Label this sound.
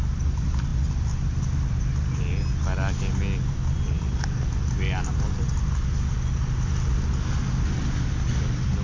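wind noise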